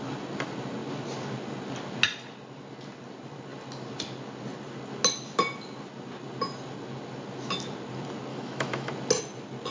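Metal spoon and fork clinking and scraping against a ceramic plate of fried rice: irregular sharp clinks, about a dozen. A steady low hum in the background cuts off about two seconds in.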